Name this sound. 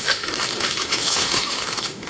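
foil wrapper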